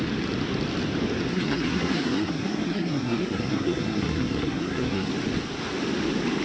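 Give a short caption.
Ocean surf washing in over the sand, with a steady low rumble of wind on the microphone.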